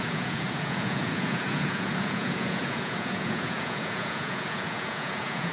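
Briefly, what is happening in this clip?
Heavy rain falling steadily on pavement, a constant hiss. Low thunder rumbles under it.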